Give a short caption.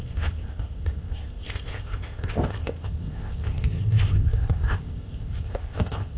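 Pages of a glossy photobook being turned and handled on a table: soft paper rustles and light ticks throughout.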